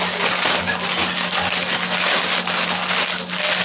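A plastic courier mailer bag being slit open with a kitchen knife: a series of short crinkling and tearing rustles.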